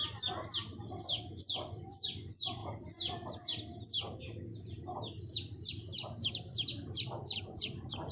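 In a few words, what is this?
chick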